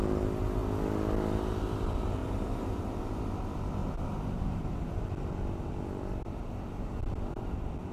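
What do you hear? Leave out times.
Motorcycle engine running at riding speed in traffic, with wind rushing over the action camera's microphone and the noise of surrounding vehicles.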